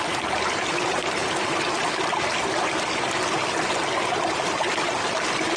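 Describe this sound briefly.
River water flowing, steady and even with fine splashing.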